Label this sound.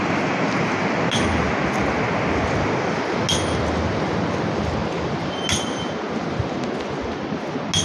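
clink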